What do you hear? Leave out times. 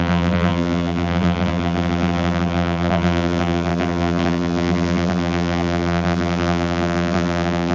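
Heavy diesel engines of a wheel log loader and a loaded logging truck running steadily under load as the loader pushes the truck up a steep slope.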